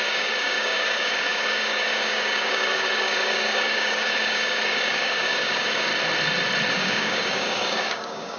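A metal lathe turning a stainless steel bar at about 450 RPM while a center drill cuts a starter hole in its end, with cutting oil applied. It makes a steady hiss with several high, steady tones, then dips briefly near the end.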